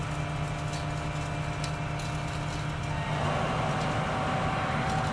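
Concrete boom pump truck running steadily while pumping concrete through its end hose into a pier hole. About three and a half seconds in, its note shifts and it gets a little louder and rougher.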